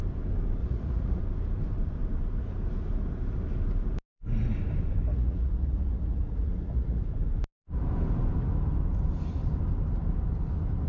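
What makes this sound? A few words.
car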